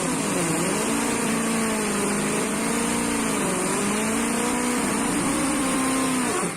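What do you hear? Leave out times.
Corded electric drill with a hole-saw cutter boring a concealed-hinge cup hole into a plywood cabinet door.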